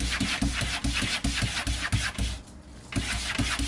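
A cat clawing at the inside panel of a cupboard: rapid rasping scratches, several a second, with a short break a little past halfway.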